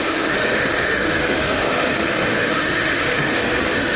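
Hair dryer blowing steadily on a dog's coat, an even whooshing hiss.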